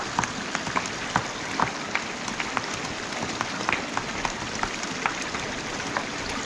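Shallow river water running over stones, a steady rush with many small splashes and drips.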